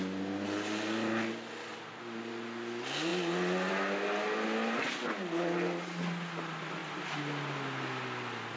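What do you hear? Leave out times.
Car engine accelerating hard, its pitch rising through the revs and dropping back at each gear change several times, heard from inside the car's cabin.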